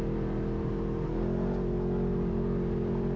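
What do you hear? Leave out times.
UTV engine running steadily as the side-by-side drives along a sandy trail, its pitch holding fairly level with small shifts.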